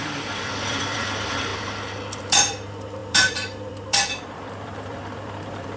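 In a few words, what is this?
lathe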